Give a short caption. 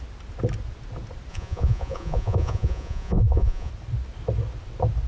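Scattered knocks and taps on the hull of a sit-on-top fishing kayak as fishing line and gear are handled, over a steady low rumble.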